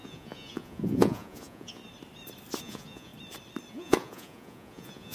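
Tennis rally: racket strings striking the ball, a loud hit about a second in, a fainter hit from the far end of the court near the middle, and a sharp close forehand hit about four seconds in, with lighter knocks of bounces and footsteps between.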